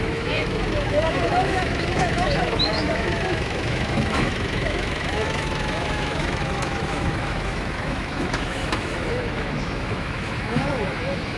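Indistinct voices of people talking over a steady low rumble, with no distinct event standing out.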